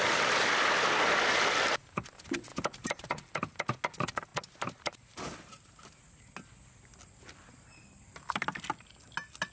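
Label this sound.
cooking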